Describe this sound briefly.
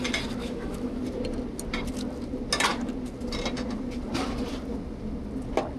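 Commercial restaurant kitchen at work: a steady mechanical hum under frequent short clatters and clinks of pans, utensils and plates.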